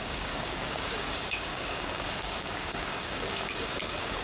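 Aloo puris (wheat-and-potato dough) deep-frying in hot oil in a large iron kadai: a steady sizzling hiss of bubbling oil, with a few sharp pops and crackles.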